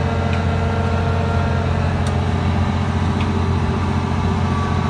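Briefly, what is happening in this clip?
Liebherr LR1300 crawler crane's diesel engine running steadily under load while it hoists the excavator on its lifting tray.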